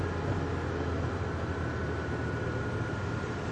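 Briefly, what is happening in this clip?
Porsche Cayman S flat-six engine heard from inside the cabin, running at moderate revs.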